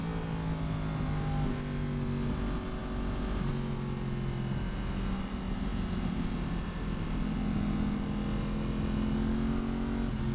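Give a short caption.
2016 Yamaha MT-10's crossplane inline-four through an Akrapovic exhaust, under way on the road.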